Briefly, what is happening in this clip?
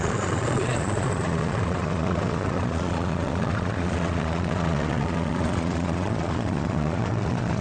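Train running along the track: a steady rumble of wheels on rail with clickety-clack over the rail joints.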